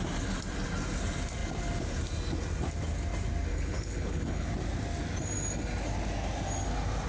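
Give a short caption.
Prameks diesel multiple unit passing at close range, its engine rumble and wheels running on the rails.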